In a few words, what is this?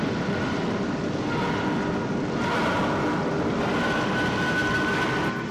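roaring noise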